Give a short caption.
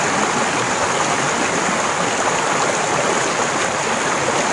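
Shallow rocky stream flowing over a small cascade between boulders: a steady, unbroken splash and rush of white water.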